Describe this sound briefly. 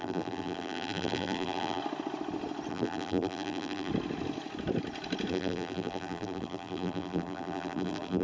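Kubota ZT155 two-wheel walking tractor's single-cylinder diesel engine running steadily under load as it hauls a trailer of rice sacks through mud, with frequent irregular knocks and clunks.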